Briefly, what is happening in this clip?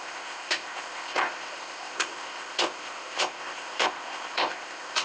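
A hatchet chopping a log into small chips on a wooden block.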